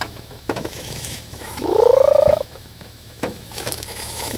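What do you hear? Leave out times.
A tabby cat purring really loudly.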